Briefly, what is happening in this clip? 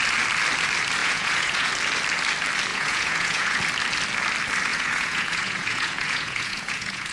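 Audience applauding.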